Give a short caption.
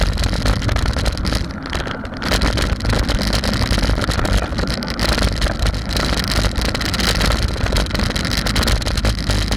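Loud, steady noise of a mountain bike rolling fast over a gravel road: tyres on gravel and bike rattle mixed with wind buffeting the camera's microphone.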